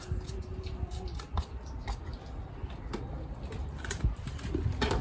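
A handheld grater scraping vegetables into a bowl in short irregular strokes during the first half, over a steady low rumble.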